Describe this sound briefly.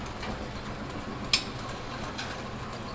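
Brunswick pinsetter, a converted Model A, running through a cycle: a steady mechanical clatter from its belt drive, gearbox and linkages.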